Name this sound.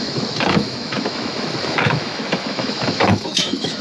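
boat deck knocks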